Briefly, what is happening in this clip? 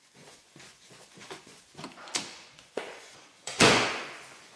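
Irregular knocks and rustling handling noises close to the microphone.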